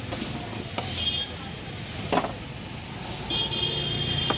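Street traffic: a steady low rumble of passing vehicles, with high-pitched horn beeps twice, about a second in and again near the end, and a single sharp knock about halfway through.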